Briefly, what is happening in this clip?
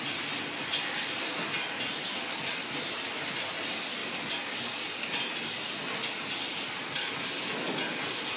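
Automatic cap hot stamping machine running: a steady hiss with frequent clicks and clacks from its indexing turret and stamping head.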